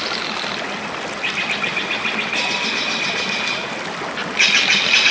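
Outdoor ambience by a reedy pond: high-pitched, rapidly pulsed buzzing chirrs come in three bouts of a second or two each over a steady hiss, and the last bout, near the end, is the loudest.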